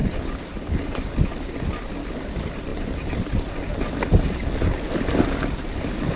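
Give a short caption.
Gravel bike riding over a bumpy dirt trail: steady rumble of the tyres on the ground, with wind buffeting the camera microphone and a few sharp knocks and rattles from the bike going over bumps.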